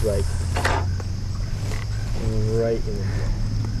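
Insects trilling steadily as a thin, high, unbroken tone over a low steady rumble, with a few spoken words.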